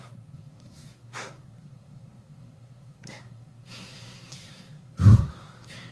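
A man breathing and sniffing heavily during a choked-up pause at the microphone, with one loud, sharp sniff or breath burst close to the microphone near the end.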